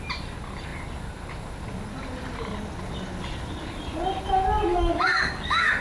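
A crow cawing twice near the end, two short loud calls, after a quieter pitched call or voice about three and a half seconds in.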